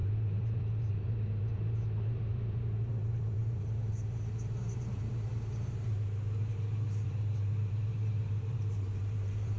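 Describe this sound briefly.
Steady low drone of a New Holland tractor's engine heard from inside its cab while driving.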